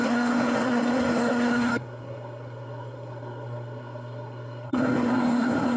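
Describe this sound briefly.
Metal lathe turning an aluminium bar, running steadily with a hum and a hiss as the tool cuts. The sound changes abruptly several times.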